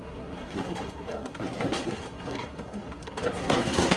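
Inside an Airstream travel trailer being towed slowly: a steady clatter of small knocks and rattles, with brief squeaks and creaks, as the trailer's cabinets, doors and fittings bounce around. The knocks get louder near the end.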